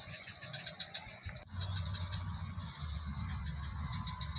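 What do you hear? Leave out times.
Insects singing: a steady high-pitched drone with recurring bursts of rapid pulsing chirps, over an uneven low rumble.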